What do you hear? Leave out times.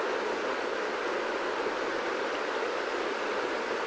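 Wide river flowing: a steady, even rush of moving water.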